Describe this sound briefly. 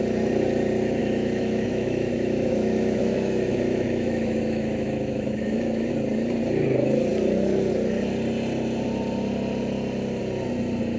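ATV engine running while the quad rides a dirt trail, its pitch rising and falling with the throttle.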